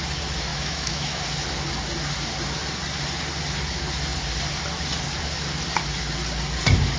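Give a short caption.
Gyuto chef's knife tapping and knocking against a cutting board now and then as a flounder is filleted and skinned.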